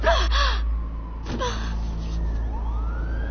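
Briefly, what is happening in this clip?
Film fight soundtrack.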